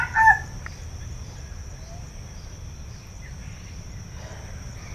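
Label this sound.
rooster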